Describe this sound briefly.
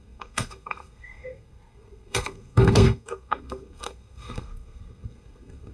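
Card stock and paper being handled: scattered small clicks and taps.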